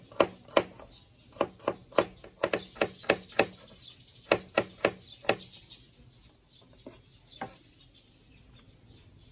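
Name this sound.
knife chopping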